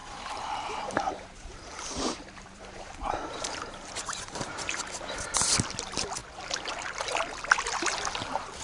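Scattered light clicks, knocks and rustles from fishing tackle being handled aboard a boat while the line is made ready to cast again.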